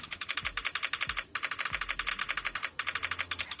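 A rapid run of simulated mechanical-keyboard key clicks, about ten a second with two brief pauses, played from a phone's speaker by an on-screen keyboard app's 'Mechanical Key Three' keypress sound as each key is tapped.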